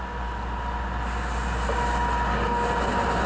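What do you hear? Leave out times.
Small diesel shunting locomotive hauling a train of tank wagons approaches and passes close by, its engine running, with wheel and rail noise growing steadily louder.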